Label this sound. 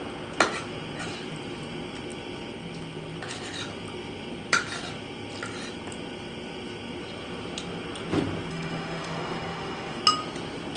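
spoon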